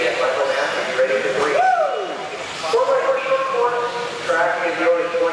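Indistinct voices talking in a large echoing hall, with a short falling whine about one and a half seconds in.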